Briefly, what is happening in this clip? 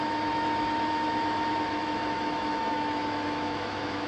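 Steady hum and hiss: an even noise bed with a constant mid-pitched whine held throughout and no other event.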